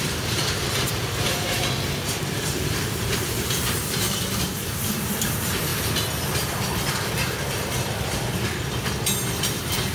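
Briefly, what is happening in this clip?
Loaded mineral hopper wagons of a freight train rolling past: a steady low rumble with the clatter of steel wheels on the rails.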